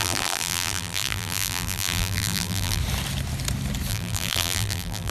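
Dry leaf litter crackling and soil scraping as a hand and a knife dig around a mushroom button in the ground. There are several crackles in the first second and one sharp crackle about four and a half seconds in.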